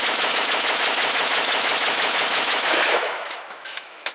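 Hill & Mac Gunworks CETME-L roller-delayed 5.56 NATO rifle firing a fast, unbroken string of semi-automatic shots from a full magazine of Wolf steel-case ammunition. The string stops about three seconds in, and a single sharp click follows near the end.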